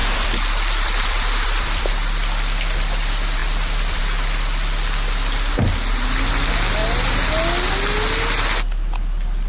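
Heavy rain pouring steadily. About five and a half seconds in comes a sharp thump, then a car engine rising in pitch as the car pulls away. The rain cuts off suddenly near the end.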